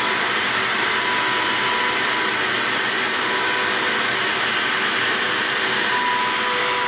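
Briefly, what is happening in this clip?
Shapeoko 3 XXL CNC router cutting a wood sheet: the trim-router spindle runs steadily as the bit cuts, with the dust-collection vacuum drawing through the hose.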